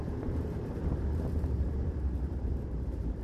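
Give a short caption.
NSU Kettenkrad HK101 half-track under way off road: its Opel four-cylinder petrol engine and tracked running gear give a steady low rumble with a faint whine.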